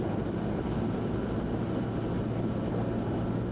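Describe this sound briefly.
Vehicle driving on a snow-covered road, heard from inside the cab: steady engine drone with road and tyre noise.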